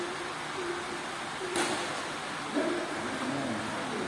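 A badminton racket strikes a shuttlecock with a sharp crack a little under two seconds in, followed by a fainter click, over a steady hiss of hall noise and faint distant voices.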